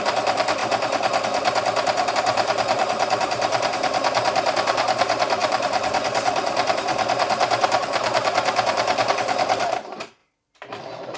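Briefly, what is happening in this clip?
CNY E960 computerized sewing-embroidery machine sewing a selected decorative stitch pattern.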